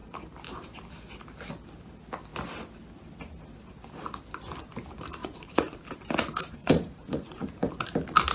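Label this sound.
dog chewing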